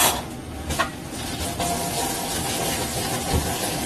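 Beef bulgogi simmering in its broth in a frying pan on a portable gas burner: a steady bubbling hiss. A brief knock sounds right at the start, and a low thump comes about three and a half seconds in.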